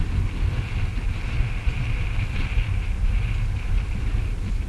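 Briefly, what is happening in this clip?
Wind buffeting the camera microphone: a loud, uneven low rumble that gusts throughout.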